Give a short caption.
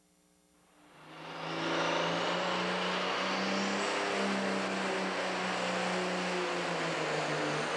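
Pro Stock pulling tractor's turbocharged diesel engine at full power, pulling the weight-transfer sled.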